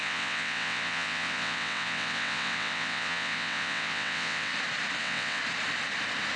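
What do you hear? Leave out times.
A steady, even rushing noise that holds at one level, with no swells, breaks or distinct events.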